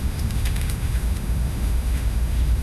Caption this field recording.
Collecte de graines accroupi sous le savonnier du Jardin Vagabond, quelques insectes dans la haie, oiseaux discrets de passage, une travailleuse du jardin circule avec sa brouette, la conversation s'engage. bouscarle au loin. Beaucoup de moustiques je m'en tire avec une dizaine de piqures et quelques morts par claque!